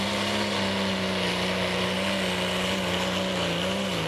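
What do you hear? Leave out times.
Diesel Dodge Ram pickup's engine held at full throttle under heavy load as it pulls a weight sled.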